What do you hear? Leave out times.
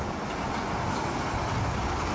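Heavy diesel trucks and tractor-trailers driving past: dense engine and tyre noise from passing truck traffic.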